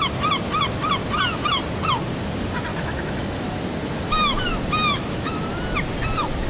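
A bird calling in a rapid run of short, arching notes, about three a second, over a steady background hiss. The calls stop for about two seconds partway through, then a few more follow.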